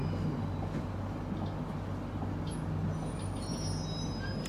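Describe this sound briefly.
Singapore MRT train running with a steady low hum and a few faint high squeaks as it slows into a station.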